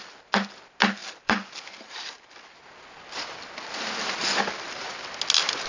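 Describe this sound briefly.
Stainless hunting knife chopping into a wooden stick.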